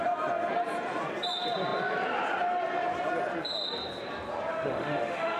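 Chatter of many voices in a large gymnasium, with two short high-pitched tones about two seconds apart.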